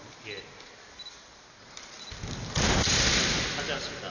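A kendo attack on a wooden floor: about three-quarters of the way in, two sharp cracks of bamboo shinai striking, a quarter-second apart, together with a thud of the stamping front foot. Loud shouts (kiai) go on after the strikes and fade toward the end. The rest is a quiet hall.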